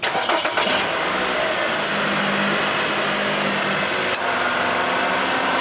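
2008 Nissan Altima engine starting suddenly about a third of half a second in and settling into a steady idle, the new serpentine belt driving the crank and accessory pulleys, running smoothly and quietly.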